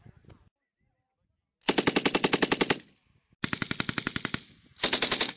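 Belt-fed machine gun firing three bursts of rapid shots: a burst of just over a second, a slightly shorter one, then a short half-second burst near the end.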